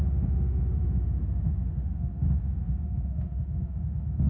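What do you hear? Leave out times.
2007 Harley-Davidson Road King Classic's 96-cubic-inch V-twin through Rush Big Louie mufflers: it runs steadily.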